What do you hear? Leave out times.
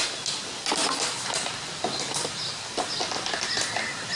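Outdoor garden ambience with faint, short high chirps and squeaks, and scattered sharp clicks throughout.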